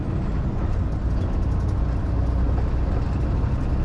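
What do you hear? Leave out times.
Peterbilt 579 semi truck's engine running under way, heard from inside the cab, a steady low rumble with road noise.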